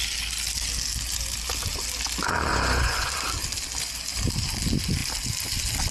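Pork jowl sizzling on an electric grill, a steady crackling hiss. About two and a half seconds in there is a loud rush of noise lasting about a second.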